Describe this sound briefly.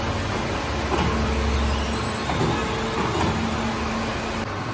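Steady noise of bakery machinery running: a continuous rushing hiss with a faint hum that comes and goes.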